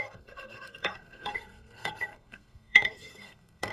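A metal spoon scraping and stirring shallots and garlic across the bottom of a ceramic Rockcrok pan. It goes in several short scraping strokes with small clinks, loosening the browned bits of seared chicken stuck to the pan for a pan sauce.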